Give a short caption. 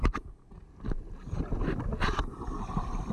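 Underwater noise heard through a diver's camera housing: an uneven low rumble that swells and fades, with bubbling from the diver's exhaled breath and scattered knocks and scrapes against the housing.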